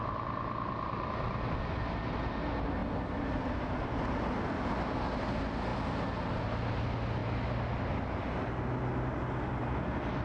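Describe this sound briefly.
Steady road traffic: cars and heavy articulated lorries passing close by, the lorries' diesel engines running.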